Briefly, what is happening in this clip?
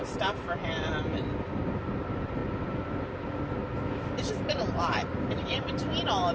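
Road and engine noise inside a moving car's cabin at highway speed: a steady rumble with a faint hum.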